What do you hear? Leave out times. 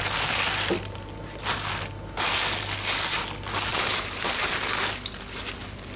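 Plastic cling film crinkling as it is stretched and pressed over the rim of a cake pan, in bursts with two short breaks.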